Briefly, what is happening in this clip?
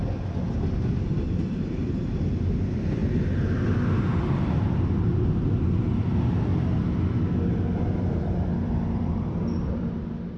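ARTC Loram rail grinder train passing close by: its diesel engines running and its wheels rumbling on the rails, loud and steady.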